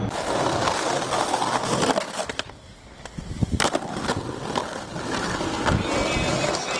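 Skateboard wheels rolling over brick pavement, a rough rattling rumble, with a couple of sharp clacks of the board about three and a half seconds in.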